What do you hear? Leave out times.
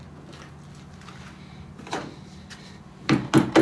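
Rubber mallet tapping a cap onto a snowmobile's rear idler wheel to seat it.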